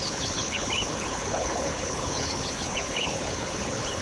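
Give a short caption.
Insect ambience: a steady high-pitched insect drone.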